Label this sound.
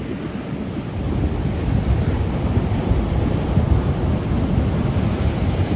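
ocean waves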